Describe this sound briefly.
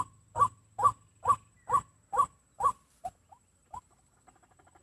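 White-breasted waterhen calls played to lure the bird.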